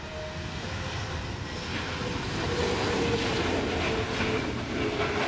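Twin-engine jet airliner rolling down the runway: the jet engines' rumble and whine, growing louder from about two and a half seconds in as it passes close, the whine sinking slightly in pitch as it goes by.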